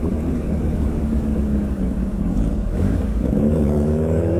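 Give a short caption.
Suzuki Hayabusa's inline-four engine under way, its revs rising and falling again and again through the gears, over a steady low rumble.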